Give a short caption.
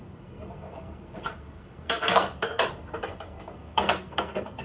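Parts inside a Lavazza Espresso Point EP 2100 capsule coffee machine being worked loose by hand and with a small tool: irregular clicks, knocks and short scrapes of metal and plastic.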